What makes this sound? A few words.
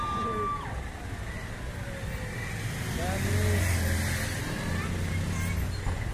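fireworks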